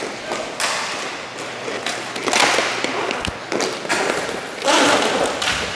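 Roller hockey play picked up on a goalie's body mic: scattered thuds and taps of goalie pads, sticks and puck on the rink. There are two louder rushes of scuffing noise, about two and a half seconds in and again near the end.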